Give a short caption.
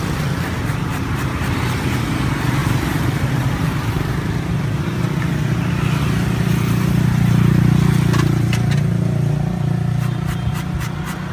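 Road traffic.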